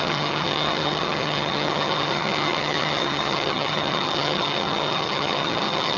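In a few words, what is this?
steam locomotive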